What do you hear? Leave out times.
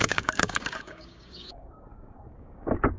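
Outdoor street ambience with birds chirping.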